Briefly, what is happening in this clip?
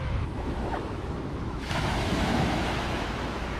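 Small waves washing onto a sandy beach, with wind buffeting the microphone.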